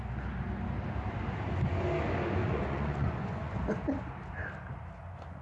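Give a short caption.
A cat scuffling on a rug as it grapples with a tennis ball.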